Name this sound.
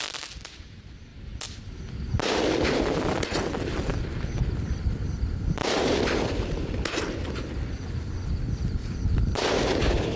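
fireworks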